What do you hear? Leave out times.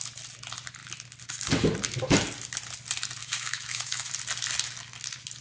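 Foil booster-pack wrapper crinkling as it is handled and opened: a run of small crackles.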